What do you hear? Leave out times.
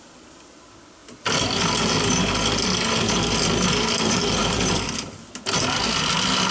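Old lathe running under power while a tool cuts a helical gear tooth in a brass blank.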